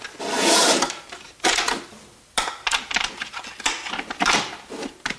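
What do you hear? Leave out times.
Light clicks and taps of small parts being handled and fitted on a drone's dome lid cover.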